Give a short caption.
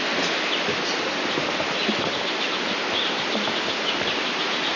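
Steady rush of a waterfall and its stream.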